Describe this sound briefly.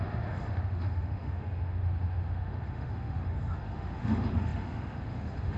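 Double-stack intermodal freight train rolling slowly past on the overpass: a steady low rumble of wheels on rail from the passing well cars as the train slows.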